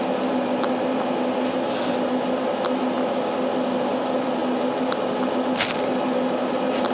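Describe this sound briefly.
Steady electrical hum with a hiss from the running test bench of power supplies and powered-up car amplifiers. A few sharp clicks come as the bench meters are handled and switched back on.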